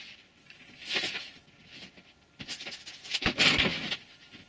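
Short scratching and rubbing strokes of a pencil marking out a plywood sheet and a long wooden straightedge being slid across it, with a soft knock about three and a half seconds in.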